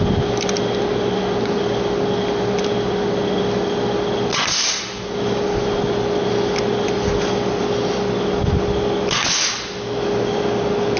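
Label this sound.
nail gun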